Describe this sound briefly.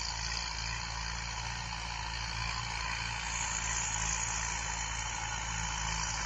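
Farm tractor's engine running steadily under load as it pulls a disc plough through dry soil, slowly growing louder as it comes closer.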